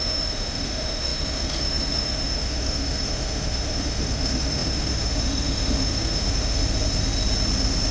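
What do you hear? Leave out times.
CSX freight train's lead diesel locomotives working hard up a grade, growing steadily louder as they approach, with a steady high-pitched squeal over the engine rumble.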